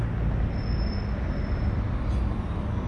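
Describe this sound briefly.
City buses pulling up to a stop, their engines running with a steady low rumble.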